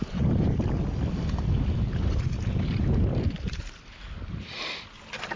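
Wind buffeting the microphone in loud, uneven low rumbles for about three seconds, then easing off, with a short hiss about four and a half seconds in.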